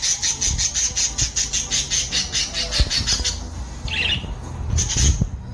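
Budgerigars chattering: a fast, even high trill for about four seconds, then a couple of short chirps.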